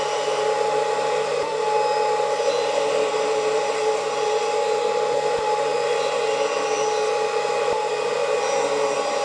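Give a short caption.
Table saw running steadily with a constant motor whine as the spinning blade makes several short cuts through a thin hardwood cutting board, trimming its corners at angles; the whine wavers briefly a few times as the blade takes each cut.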